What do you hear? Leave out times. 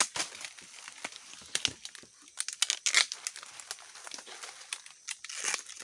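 Dry husk of a freshly pulled bamboo shoot being torn and stripped off by hand, with crackling of dry bamboo leaves.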